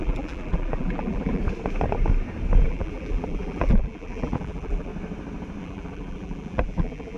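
Helicopter engine and rotor running steadily overhead, a low drone, with wind buffeting the body-worn microphone. Scattered crunches and knocks of footsteps through brush and dead leaves.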